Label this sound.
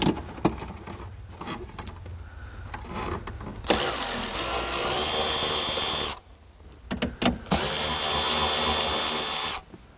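cordless ratchet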